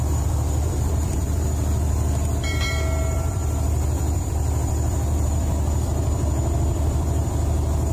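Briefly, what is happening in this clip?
Fishing boat's engine running with a steady low drone.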